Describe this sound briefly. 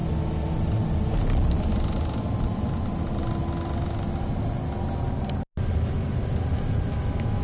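Steady low engine and road rumble of a long-distance bus, heard inside the cabin, with faint whining tones that drift slowly in pitch.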